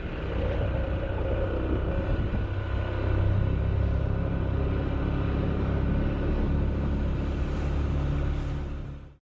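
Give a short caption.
Boat engine running under way.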